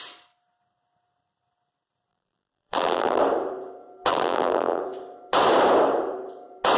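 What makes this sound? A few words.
pistol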